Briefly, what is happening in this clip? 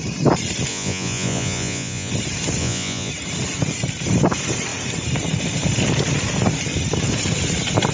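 Mountain bike rolling fast down packed-dirt singletrack: steady tyre noise on the dirt and wind on the microphone.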